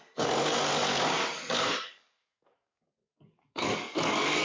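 Cordless drill driving self-tapping screws through the golf cart's plastic floorboard into the frame: two runs of the motor, each over a second long, the first followed by a short extra burst as the screw snugs down.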